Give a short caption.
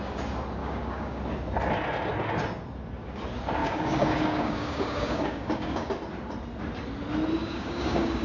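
Electric rebar bending machine at work.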